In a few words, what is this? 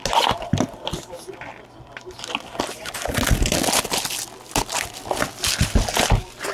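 shrink wrap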